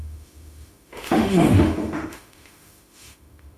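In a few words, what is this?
handling noise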